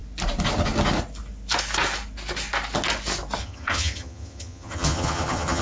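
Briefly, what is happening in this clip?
Plastic ballpoint pens scribbling loops on paper on a clipboard.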